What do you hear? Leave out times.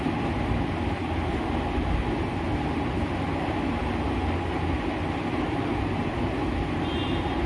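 Steady low rumbling background noise.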